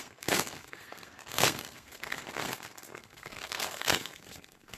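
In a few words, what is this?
plastic wrapper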